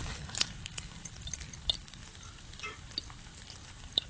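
A battered cauliflower pakora deep-frying in hot oil in a small pan: a sizzling hiss dotted with short crackles and pops, a little louder in the first second as the piece goes into the oil, then settling.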